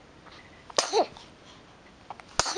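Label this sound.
baby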